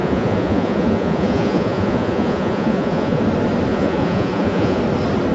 Soundscapes > Urban
Saint Nazaire industrial harbour cranes 1
cranes, docks, engine, field-recording, harbour, industrial, machine, Montoir-de-Bretagne, Saint-Nazaire, soybeans